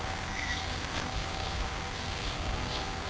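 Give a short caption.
Steady hiss with a constant thin whine and low hum from a low-quality camera microphone.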